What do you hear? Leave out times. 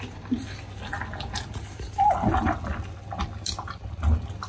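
Light knocks and clicks of wooden chopsticks and a steel pot lid as herbs are stirred in a pot of boiling water, over a low steady hum.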